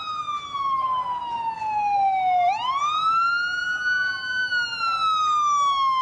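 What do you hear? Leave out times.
Emergency vehicle siren sounding in repeated cycles, each sweeping quickly up in pitch and falling slowly back.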